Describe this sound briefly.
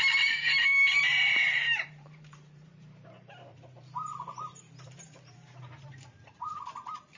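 Zebra dove (perkutut) cooing.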